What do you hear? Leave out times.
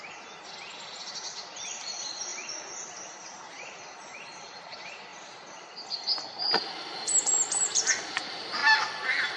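Forest birds calling with many short, thin high chirps.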